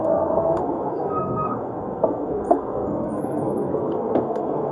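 Steady city street traffic noise with a few light clicks, heard from a slow-moving electric dirt bike.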